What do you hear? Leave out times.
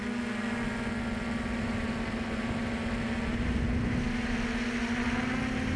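Electric motor and propeller of an FPV aircraft, heard through its onboard camera: a steady hum over a rush of air.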